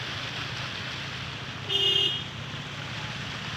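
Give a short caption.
A Toyota car driving through a flooded road: a steady rushing hiss of water thrown up by its tyres, with engine hum underneath.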